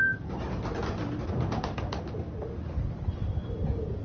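Domestic fancy pigeons cooing, low murmuring coos that come most clearly near the end, with scattered light clicks and taps in between. A steady high tone runs at the very start and cuts off abruptly within the first half second.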